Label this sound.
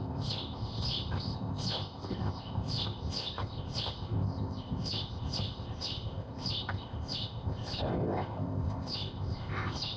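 bird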